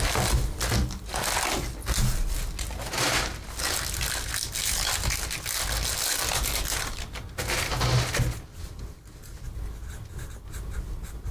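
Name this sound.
plastic wrapper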